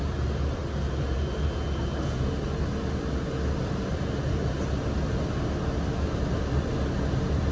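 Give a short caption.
Cabin sound of a New Flyer D35LFR transit bus under way: its Cummins ISL diesel engine and Allison transmission run with a steady low rumble mixed with road and tyre noise.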